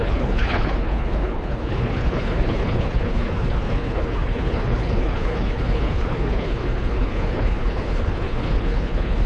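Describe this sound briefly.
Ferry's engines and thrusters running steadily with a low hum as the ship pulls away from the quay, with churning propeller wash and wind noise on the microphone.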